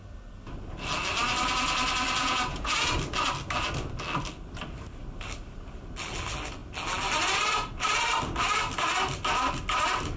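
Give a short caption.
Steel F-style bar clamps being set and tightened by hand: the screw handles turned in runs of quick repeated strokes, metal rubbing on metal.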